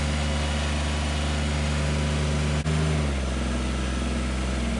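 Kubota compact tractor's diesel engine idling steadily. About three seconds in there is a brief click, and the engine note drops slightly.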